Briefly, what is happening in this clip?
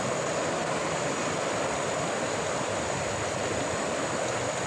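Steady, even rush of a river swollen by a big flood, its muddy water flowing past the bank.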